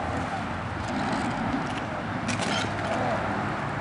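Steady hum of road traffic. About two and a half seconds in comes a short, loud clatter as a manual wheelchair tips over with its rider onto the asphalt.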